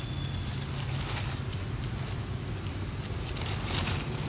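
Steady outdoor background: a constant high insect drone over a low rumble, with a few faint soft clicks.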